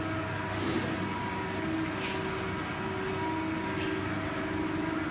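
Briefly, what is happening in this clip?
Plastic sheet extrusion line machinery running.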